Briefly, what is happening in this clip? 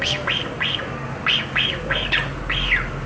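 Male budgerigar chattering in its small, scratchy talking voice: a quick run of short high syllables as he mimics Japanese phrases such as 'piyo piyo piyo Chappie'.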